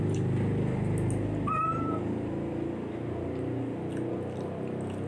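A single short animal call with a slight upward slide, about one and a half seconds in, over a steady low hum.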